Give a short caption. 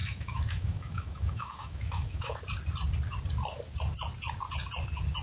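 Raccoons chewing and crunching dry food: a faint, dense run of small crunches and clicks.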